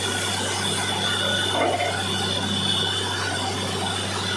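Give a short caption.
Truck-mounted borewell drilling rig running steadily while drilling and flushing the hole: a continuous machine drone with a low hum and a high whine that fades in and out.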